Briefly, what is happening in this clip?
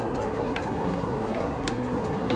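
Wood logs burning in a fireplace: a steady low rumble of flames with frequent sharp crackles and pops scattered throughout.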